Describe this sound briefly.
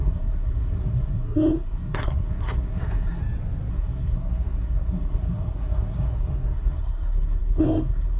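Steady low rumble of a car driving, heard from inside the cabin.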